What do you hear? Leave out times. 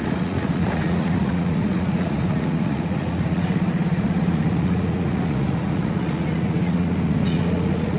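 JLSS1900 industrial shredder running under load, its drive and cutter shafts making a steady low drone as the hooked blades chew through shoe-factory scrap.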